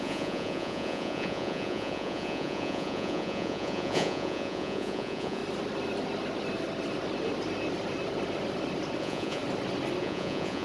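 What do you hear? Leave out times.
Steady interior drone of a city transit bus standing at a stop with its engine idling and climate system running.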